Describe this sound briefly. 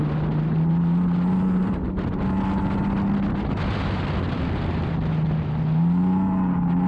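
Drift car engine revving hard, its pitch climbing and dropping again and again with the throttle and held high through longer slides, over the steady noise of tyres sliding.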